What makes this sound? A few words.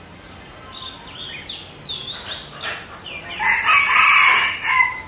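rooster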